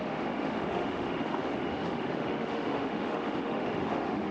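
R160 New York City subway car running at speed through a tunnel, heard from inside the car: a steady rumble of wheels on rail, with a faint high whine for a few seconds in the middle.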